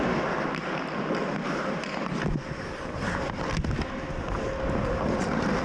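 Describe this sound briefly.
Ice hockey skates scraping and carving on the ice in a steady hiss, broken by sharp clacks of sticks and puck.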